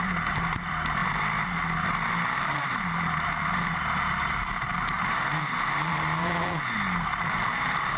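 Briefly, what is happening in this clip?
Yamaha WR 400 dirt bike's single-cylinder engine running hard, its pitch climbing and falling back again and again as it accelerates and eases off, heard close to the rear wheel over a steady rush of wind and tyre noise.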